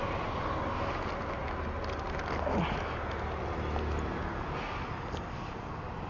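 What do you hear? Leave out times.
Steady rumble of street traffic.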